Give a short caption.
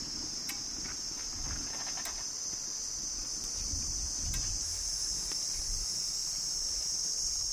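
A steady, high-pitched drone of insects, with a few soft knocks and taps from the aluminium pot being handled.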